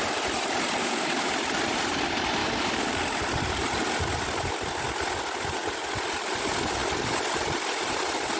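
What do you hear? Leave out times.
Steady rushing noise of flowing stream water, even and unbroken.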